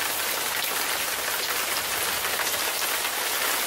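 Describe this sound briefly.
Steady, faint rain: an even hiss with the odd faint drop tick.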